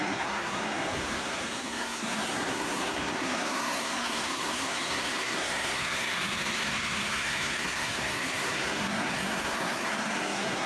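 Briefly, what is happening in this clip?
Märklin model trains running on the layout's track: a steady rolling rattle and motor hum that starts suddenly and swells and eases several times as trains pass close.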